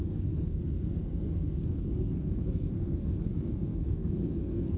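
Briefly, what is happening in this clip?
Steady low rumble of a Boeing 737-800 in flight, heard inside the passenger cabin: jet engine and airflow noise, even and unchanging.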